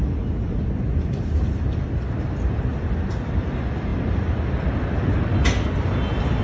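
Deep, steady rumble following the Beirut port explosion, with a short sharp crack late on.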